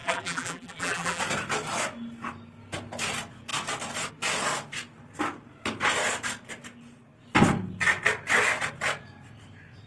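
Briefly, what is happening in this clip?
Tiling work on ceramic wall tiles: an irregular run of rasping, scraping strokes.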